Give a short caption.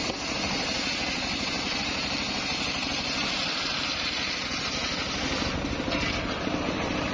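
Homemade circular saw bench running as it rips a waru log into battens.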